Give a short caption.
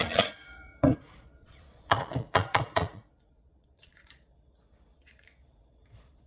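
Intermittent knocks and clinks of kitchen items being handled.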